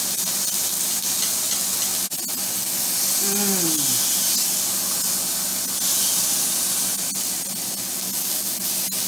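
Thin slices of carne asada sizzling steadily on an indoor tabletop grill as the meat is lifted and turned with metal tongs. A few light clicks of the tongs come through the sizzle.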